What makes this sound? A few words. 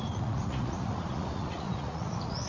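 bird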